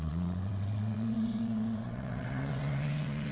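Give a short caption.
Lifted Ford Super Duty pickup's 6.7 L Power Stroke diesel V8 pulling away and accelerating.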